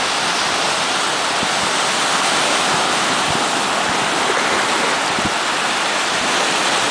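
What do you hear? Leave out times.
Caribbean Sea surf washing in over a rocky shore.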